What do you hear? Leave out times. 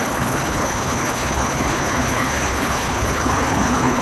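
Battery-powered radio-controlled model helicopter flying overhead: a steady rotor hum with a thin, high motor whine held throughout.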